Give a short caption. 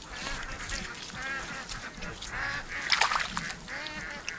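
A chorus of many short, repeated animal calls overlapping one another, with a few sharp clicks among them.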